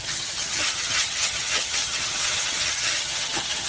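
Rice and sauce sizzling in a frying pan, stirred and scraped with a spatula.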